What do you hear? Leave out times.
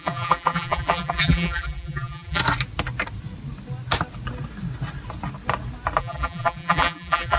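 Irregular light clicks and taps of hard 3D-printed plastic parts being handled while a base plate is screwed on.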